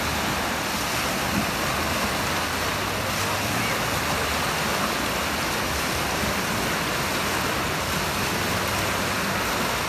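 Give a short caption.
Wave pool surf: a steady rush of artificial waves breaking and washing through shallow water.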